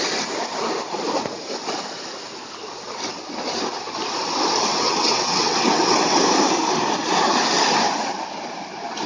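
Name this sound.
sea waves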